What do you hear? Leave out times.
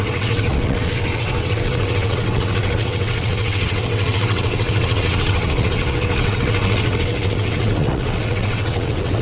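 Tezgam Express train running at high speed: a loud, steady low drone with a rushing noise over it, unchanging throughout.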